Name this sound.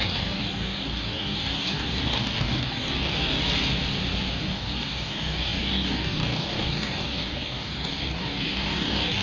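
go-kart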